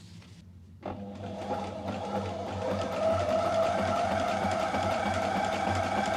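Reliable Barracuda walking-foot sewing machine starting up about half a second in and speeding up to a steady, rapid stitching rhythm. It is sewing a zigzag stitch through nine layers of cloth.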